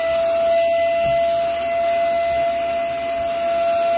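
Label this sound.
handheld vacuum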